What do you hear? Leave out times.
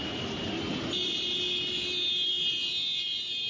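Busy city road traffic heard from a moving taxi, with engines running and tyre noise.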